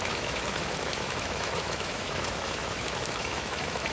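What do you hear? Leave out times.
Steady rain falling on wet, muddy ground, with scattered sharp ticks of single drops.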